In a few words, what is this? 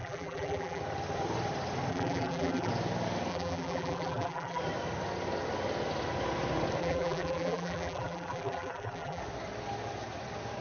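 motorcycle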